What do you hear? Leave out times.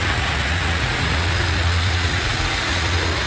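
Donatoni JET 525 CNC bridge saw's diamond blade running steadily through a stone slab under water spray, with a low hum underneath.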